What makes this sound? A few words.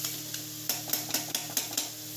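stirring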